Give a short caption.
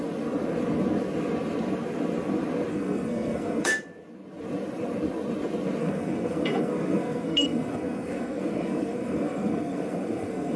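Blacksmith's hammer striking a forged steel J-hook on the anvil.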